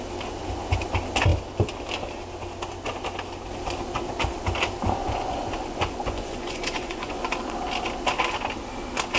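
Kitchen handling noise: irregular light clicks and taps as a plastic olive-oil bottle is handled and a paper towel is dabbed and rubbed over a pork loin on paper, the loudest click about a second in. A steady low hum runs underneath.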